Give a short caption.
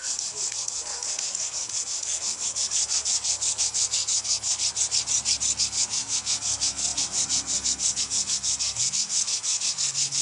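Hand-drill friction fire: a wooden spindle spun back and forth between the palms, grinding into a wooden hearth board with a fast, steady rhythmic rasp.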